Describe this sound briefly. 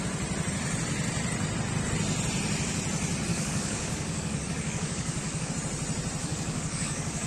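Road traffic passing on a city street.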